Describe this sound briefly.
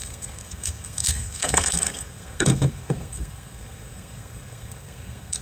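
Plastic clicks and rattles of a windshield wiper blade being worked off a J-hook wiper arm.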